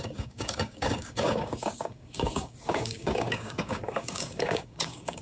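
Handling noise from small picture frames being shuffled and held up in the hands: irregular soft clicks and taps, several a second, fading near the end.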